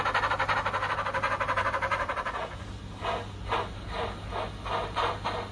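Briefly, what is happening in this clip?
DCC sound decoder in a Bachmann Baldwin narrow-gauge model locomotive playing steam sounds recorded from the Ffestiniog Railway's locomotive Prince.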